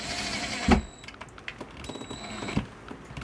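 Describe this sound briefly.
Cordless drill driving a long screw through a pine board into a wall stud.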